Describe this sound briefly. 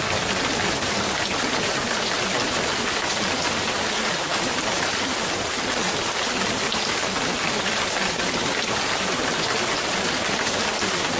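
Steady rain: an even hiss with scattered small drop ticks, holding at one level throughout.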